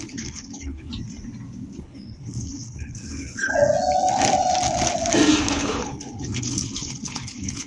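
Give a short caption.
A dog whines.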